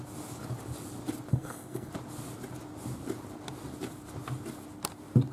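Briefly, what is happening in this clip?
Panettone dough being rounded by hand on a floured countertop: faint, irregular soft pats and thumps of the dough against the work surface, with two sharper knocks close together late on.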